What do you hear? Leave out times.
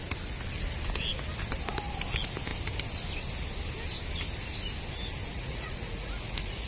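Open-air ambience: a low wind rumble on the microphone and a steady high hiss, with faint scattered bird chirps and a few light clicks.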